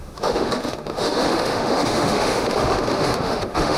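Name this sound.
tent fabric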